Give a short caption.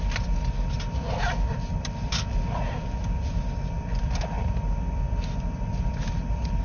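A steady low rumble with a faint steady whine, under scattered small clicks and clinks of things being handled.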